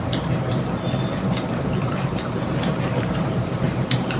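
Fingers mixing rice with mustard-sauce hilsa on a plate, making soft wet squishing sounds with a few light clicks. Near the end a handful is lifted to the mouth and eaten, with a sharper click.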